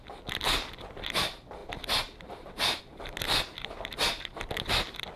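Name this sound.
exhaling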